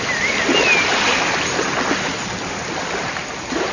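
Rushing water with a steady hiss, with a few short whistling chirps in the first second, slowly getting quieter.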